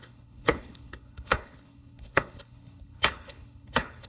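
Chef's knife chopping pineapple into chunks on a plastic cutting board: about five sharp knocks of the blade through the fruit onto the board, a little under a second apart.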